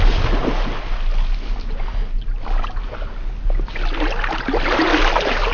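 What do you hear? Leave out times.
Water splashing and churning in two long spells as a retrieving dog swims and thrashes after a duck.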